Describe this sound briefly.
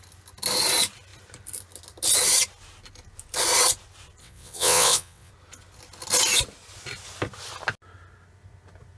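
A knife blade sharpened on a bench sharpening stone.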